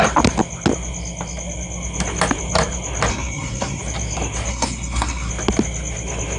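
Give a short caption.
Scattered clicks and knocks of a plastic switch-and-outlet wiring device being handled and its terminal screws worked with a screwdriver as a wire is connected. A steady high-pitched drone runs underneath.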